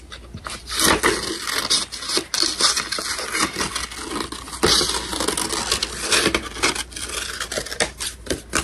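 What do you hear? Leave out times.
Glossy magazine paper being torn and handled: irregular rips, crinkles and rustles, stop-start through the whole stretch.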